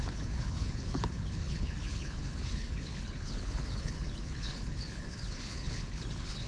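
Many small birds chirping and singing at once over a steady low rumble, with a few faint clicks.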